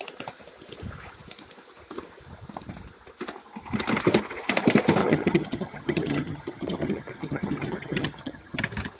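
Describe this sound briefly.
Wheels of a ride-on 7.5-inch gauge switcher clicking irregularly over the rail joints as it rolls along the track.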